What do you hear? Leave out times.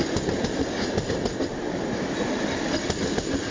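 Passenger coaches of a departing train rolling past at close range, the wheels clacking over rail joints.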